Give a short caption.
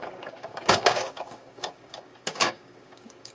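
Small irregular clicks, taps and paper rustling from die-cut paper pieces being poked out of a thin metal cutting die with a pick tool and from the die-cutting plates being handled.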